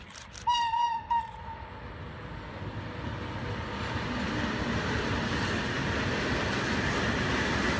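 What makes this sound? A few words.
freight train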